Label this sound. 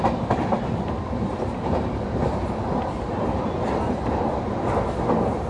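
train horn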